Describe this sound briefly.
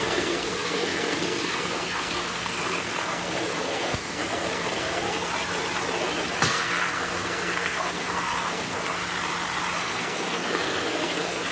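Pressure washer spraying a jet of plain water against vinyl siding and a concrete step: a steady hiss of spray over the machine's steady hum.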